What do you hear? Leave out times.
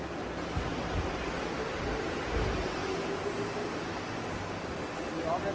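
Steady background noise of a busy pit garage: indistinct voices and a constant low hum, with no engine running.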